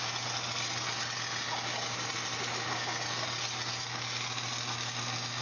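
Flux-core wire-feed welder laying a bead: the arc's steady crackling sizzle over a low steady hum.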